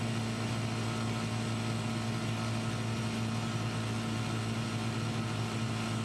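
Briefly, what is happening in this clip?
Steady mechanical hum of a machine or engine running, holding several fixed tones.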